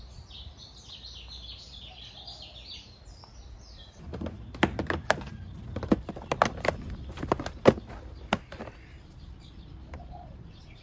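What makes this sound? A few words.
scooter bodywork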